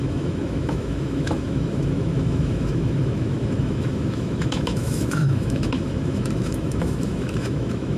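Plastic CD cases being handled, giving a few light scattered clicks and taps, a small cluster about halfway through, over a steady low background hum.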